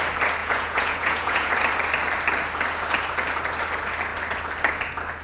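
A seated audience applauding, the clapping thinning out and stopping near the end.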